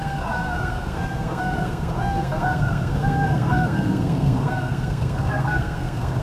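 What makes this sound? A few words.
goose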